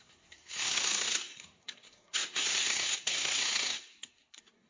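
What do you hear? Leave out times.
Cordless impact wrench hammering on bolts at a truck's front wheel hub, in three bursts.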